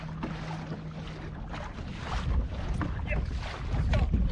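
Wind buffeting the microphone and water slapping against a kayak hull, with scattered knocks. The wind rumble swells louder in the second half.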